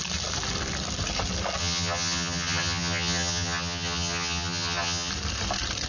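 An egg frying in hot oil in a nonstick pan on a portable gas stove: steady sizzling and crackling, with many small pops.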